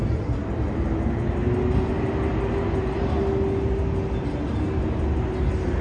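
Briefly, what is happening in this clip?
Steady city traffic noise rising from a busy street below, a continuous rumble.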